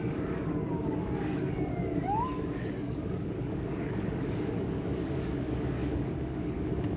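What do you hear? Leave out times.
Steady engine drone and road noise heard from inside a moving vehicle's cabin in city traffic, with a few brief higher-pitched gliding tones now and then.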